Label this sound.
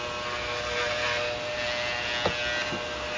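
electric shaver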